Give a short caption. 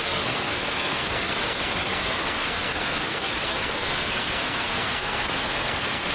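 Steady hiss of FM-demodulated receiver noise from an RTL-SDR tuned to 435.7 MHz with the squelch open. It is even throughout, with no satellite data burst breaking through.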